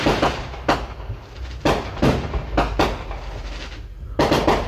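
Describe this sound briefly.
Aerial fireworks bursting overhead in rapid volleys of sharp bangs and crackles, heard from inside a car.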